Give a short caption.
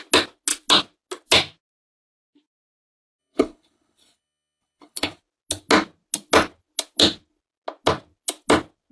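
Small metal magnetic balls clicking together as blocks of them are pressed and snapped onto a magnet-ball structure: runs of sharp clicks.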